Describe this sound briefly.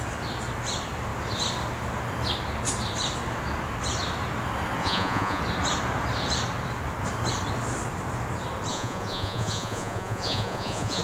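Bird chirping outdoors.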